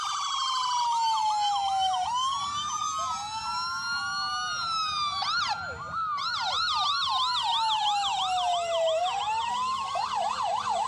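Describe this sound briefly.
Several emergency-vehicle sirens from fire trucks and ambulances sounding at once, with overlapping rising-and-falling wails.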